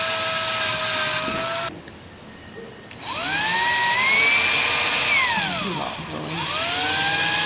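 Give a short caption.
Cordless Milwaukee drill spinning a small bit into PVC pipe to drill screw holes: two long runs of a steady motor whine, each rising in pitch as it spins up.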